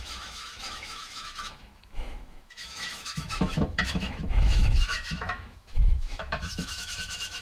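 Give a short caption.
A toothbrush scrubbing caked oil residue wet with citrus degreaser inside an engine oil pan: a steady scratchy rubbing.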